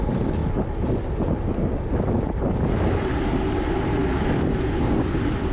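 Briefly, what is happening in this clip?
Wind buffeting the microphone: a loud, steady low rumble with a rushing hiss above it.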